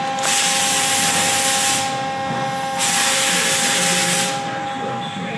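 Two loud bursts of hissing, like a jet of air or fluid under pressure, each about a second and a half long. A steady two-note machine whine runs underneath.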